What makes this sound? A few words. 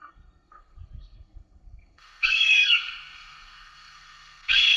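goshawk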